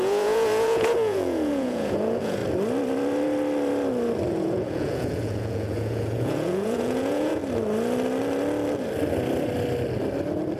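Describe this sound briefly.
Demolition derby car's engine.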